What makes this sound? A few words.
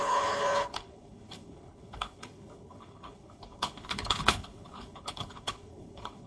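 computer keyboard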